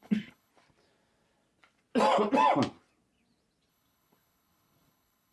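A man coughing: two short coughs at the start, then three loud coughs in quick succession a little after one and a half seconds in.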